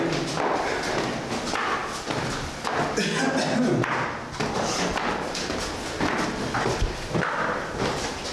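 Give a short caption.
Footsteps thudding on a stairway as several people climb, with short bursts of indistinct voices in between.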